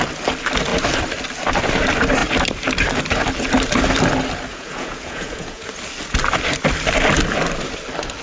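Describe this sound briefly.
Mountain bike riding down a dirt forest trail: tyres rolling over dirt and roots, with the bike's chain and parts rattling and clicking over the bumps.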